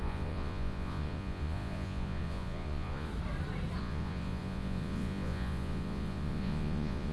Siwei Park, Banqiao Dist., New Taipei City - The elderly and children
in the Park, The elderly and children, Traffic Sound